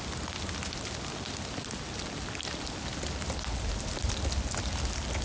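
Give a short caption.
Freezing rain falling: scattered sharp ticks and patters of drops striking ice-glazed pine needles and crusted snow, over a faint hiss.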